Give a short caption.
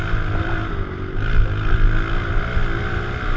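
Kawasaki KLX110 pit bike's small air-cooled single-cylinder four-stroke engine being ridden hard, the revs rising and falling with each throttle change and gear shift. A few sharp knocks break in along the way.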